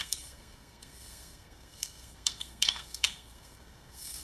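A handful of faint, sharp clicks of computer input, a stylus and keys or mouse buttons, clustered from about two to three and a half seconds in, with a few soft hissing swells between them.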